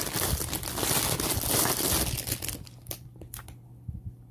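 Clear plastic packaging crinkling as it is handled and pulled about, dense for the first two and a half seconds, then dying down to a few light clicks.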